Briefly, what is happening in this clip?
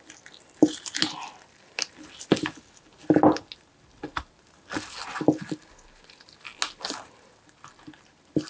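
Kitchen handling sounds of pastry work: a silicone mould of frozen raspberry inserts being handled and the inserts lifted out.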